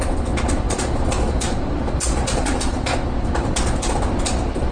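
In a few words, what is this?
clicks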